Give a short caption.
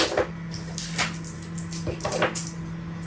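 Scissors cutting a folded sheet of A4 paper, with paper rustling.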